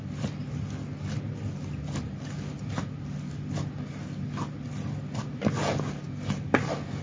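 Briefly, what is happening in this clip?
Hands kneading soft, sticky bread dough in a plastic basin.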